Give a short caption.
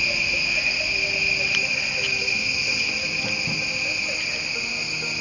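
Steady, high-pitched drone of a chorus of insects, with a few faint clicks from handling.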